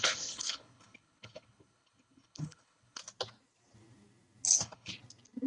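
Computer keyboard typing: scattered keystrokes in short clusters, with the loudest burst right at the start and a pause of about a second before the last cluster.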